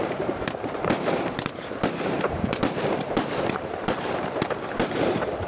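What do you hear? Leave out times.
Primed Pyrotechnics Casino 50-shot barrage cake firing its 20 mm tubes in quick succession: sharp, loud shot after shot, with a continuous crackle between the reports.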